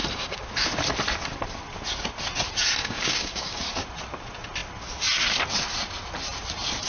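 Pages of a small paper booklet being flipped through by hand: irregular paper rustles and flicks, loudest about three and five seconds in.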